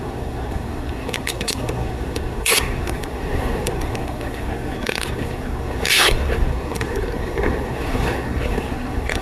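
Nylon zip ties being pulled tight around a bundle of coiled power cable, with small clicks and cable rustling. There are short zipping rasps about two and a half seconds in, and again twice between four and a half and six and a half seconds in.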